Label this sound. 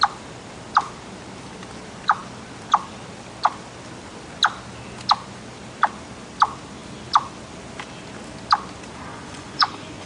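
chipmunk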